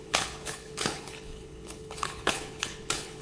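Tarot cards being shuffled and handled, giving a run of irregular crisp card snaps and flicks, about a dozen over a few seconds.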